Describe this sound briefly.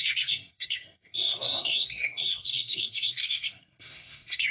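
A young Oriental magpie-robin singing.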